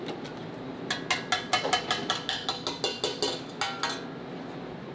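Metal kitchenware clinking: a utensil strikes a metal pot or bowl in a quick run of ringing clinks, about five a second, for some three seconds.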